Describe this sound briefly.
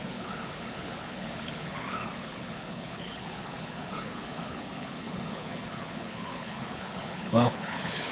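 Lakeside outdoor ambience: a steady low hum with faint, distant voices of people, at a fairly low level.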